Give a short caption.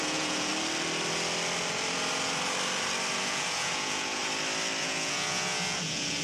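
Ferrari D50's V8 racing engine running hard, its pitch rising and falling again and again through acceleration and gear changes.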